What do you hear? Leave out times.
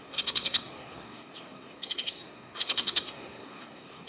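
Burmese shrike calling.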